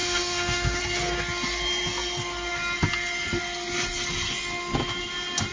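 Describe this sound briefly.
Handheld vacuum cleaner running with a steady whine, with scattered clicks and knocks as its nozzle works over the plastic floor panel.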